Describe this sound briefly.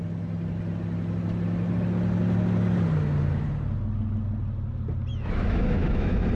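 A 4WD drives up a dirt track and past, its engine growing louder and dropping in pitch as it goes by, with a few faint bird chirps before it arrives.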